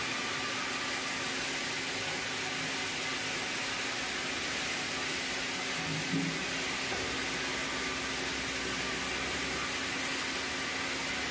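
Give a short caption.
Large sawmill band saw running steadily as red meranti timber is fed through it, a constant hum under an even hiss.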